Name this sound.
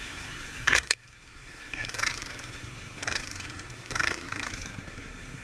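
ATV engine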